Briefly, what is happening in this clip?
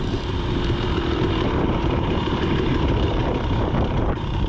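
Two-stroke KTM 300 XC dirt bike engine running under a steady rush of riding noise, its pitch rising and falling with the throttle.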